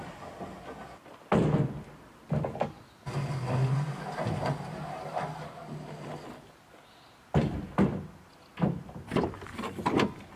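2x8 wooden boards being slid out of a pickup truck bed and set down on a stack of boards: wooden knocks and clatters, the loudest about one and a half seconds in, with a rough scraping slide between them and a run of quicker knocks in the last few seconds.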